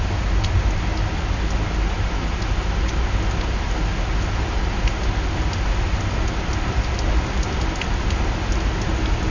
Pekrska gorca is a small chapel on a hill with a nice view over Maribor. the hum of the city can be heard everywhere here, the hills around town seem to reflect the noise of the city. suddenly it started to rain.
(SD702 DPA4060)
Maribor, Slovenia